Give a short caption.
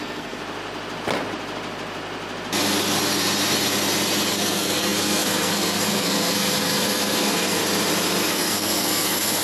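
Wood-Mizer portable sawmill running steadily, its engine driving the band blade through a juniper log.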